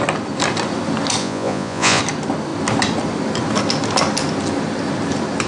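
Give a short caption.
Thin wooden beehive frame bars clattering and knocking together as they are taken out of a cardboard box and sorted into piles on a table. The clicks come irregularly.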